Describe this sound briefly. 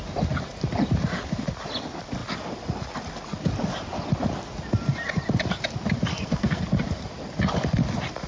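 Hooves of a KWPN gelding thudding on sand arena footing at the canter.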